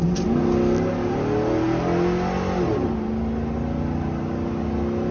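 A 2000 GMC Sierra's 5.3-litre V8 with a Corsa stainless exhaust, accelerating hard, heard from inside the cab. The engine note climbs for about three seconds, drops as the transmission shifts up, then runs steadily at a lower pitch.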